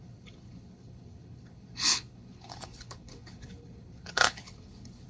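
Paper pages of a picture book rustling as they are handled and turned: two brief rustles, about one and a half seconds in and again about four seconds in, over a faint steady room hum.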